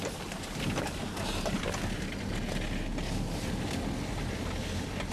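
Vehicle cab noise while driving slowly along a rutted dirt track: a steady low engine hum under road noise, with a few light rattles in the first couple of seconds.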